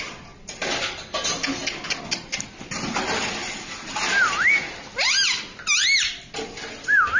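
Ring-necked parakeet whistles and calls: a smooth up-and-down whistle, two loud sharp calls, then the whistle again. In the first half, light clicking as a beak taps on a phone's screen.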